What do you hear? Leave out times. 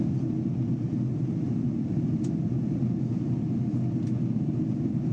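Steady cabin noise of a jet airliner in flight, heard from inside the cabin: engine and airflow noise, mostly low in pitch and unchanging.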